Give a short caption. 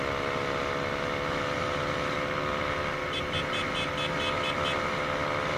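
Motorcycle engine running on the road, with wind and tyre noise.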